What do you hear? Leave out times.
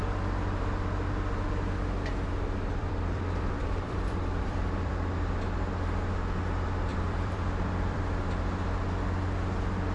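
Leyland Leopard bus's Leyland 680 11.1-litre diesel engine running steadily.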